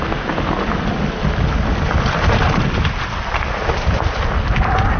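Wind rumbling on the microphone of a handlebar camera, with a mountain bike's tyres crunching over loose rock and gravel, and scattered clicks and knocks from stones and the bike's rattle.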